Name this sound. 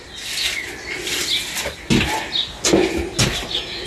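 birds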